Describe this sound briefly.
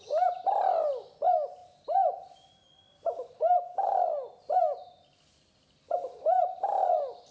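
Spotted dove cooing.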